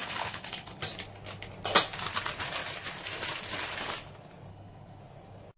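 Water heating to a boil in a stainless steel pot on an induction hob: a dense, rapid crackling of bubbles that drops away suddenly about four seconds in, with one sharp knock about two seconds in.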